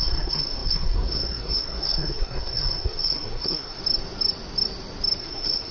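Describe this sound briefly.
Crickets chirping in chorus: a steady high trill with a row of rapid, pulsing chirps beneath it and a faint low rumble.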